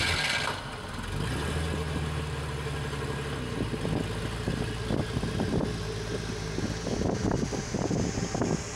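Jaguar E-type Series 3 V12 engine running at idle, opening with a loud burst of noise lasting about a second. In the second half a series of short, sharp sounds rises over the engine.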